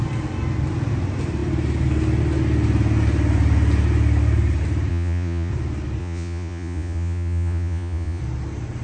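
A low, steady rumble with a deep hum, swelling to its loudest around the middle and easing off towards the end.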